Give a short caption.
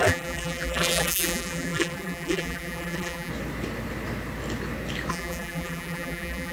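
Eating popcorn from a small resealable plastic bag.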